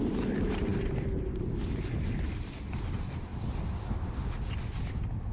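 Wind buffeting the microphone over choppy water, with a low hum fading out in the first second. Through it comes the light ticking of a baitcasting reel being cranked, about three ticks a second.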